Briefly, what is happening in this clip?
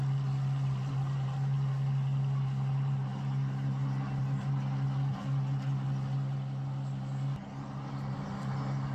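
A car-hauler truck's engine idling with a loud, steady low hum.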